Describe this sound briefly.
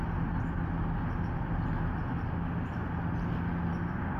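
A steady low mechanical hum under a constant rushing noise.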